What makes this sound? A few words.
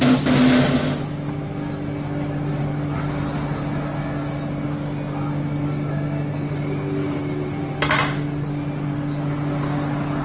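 bone saw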